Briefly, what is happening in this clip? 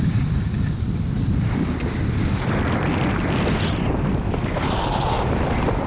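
Wind buffeting a GoPro Hero5's microphone as a skier heads down a steep slope, a steady low rumble. Skis hiss and scrape over packed snow.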